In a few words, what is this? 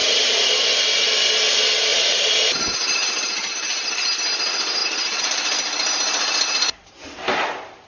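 concrete saw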